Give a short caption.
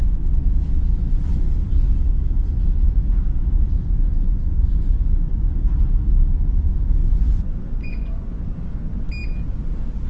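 Steady low engine rumble.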